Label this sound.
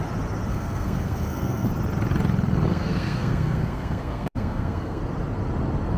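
traffic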